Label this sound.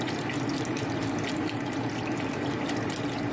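pouring liquid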